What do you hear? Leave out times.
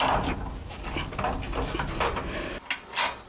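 Metal clicks, knocks and scraping as a furnace blower motor with its belt pulley is handled and fitted back into its mount in the sheet-metal cabinet.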